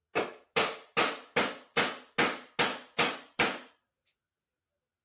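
A mallet striking wooden beehive parts nine times in a steady run, about two and a half blows a second, knocking tight-fitting joints together.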